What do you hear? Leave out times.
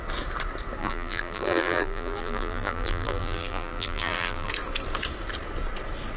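Close-miked eating of noodles: wet chewing and many small mouth clicks and smacks.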